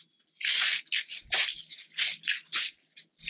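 Paper napkin being handled and torn: a run of short, irregular rustles and rips starting about half a second in, fairly quiet.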